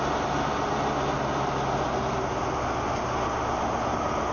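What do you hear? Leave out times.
Class 43 HST power car's diesel engine running as it moves past.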